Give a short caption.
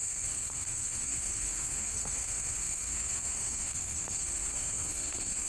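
A steady, high-pitched chorus of insects, over a low rumble.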